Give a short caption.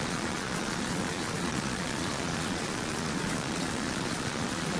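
Rain falling steadily: an even hiss of rainfall with faint scattered drop ticks, unchanging throughout.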